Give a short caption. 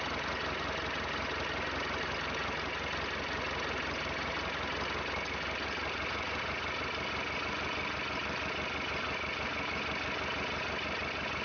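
Perkins four-cylinder diesel engine of a Chamberlain R1250 tractor crane running at a steady idle, firing on all four cylinders.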